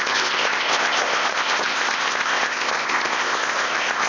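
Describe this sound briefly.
Audience applauding: a dense, steady patter of many people clapping.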